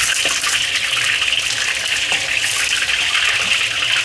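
Battered chicken pieces deep-frying in hot oil in a wok during their second fry: a steady sizzle with scattered crackling pops.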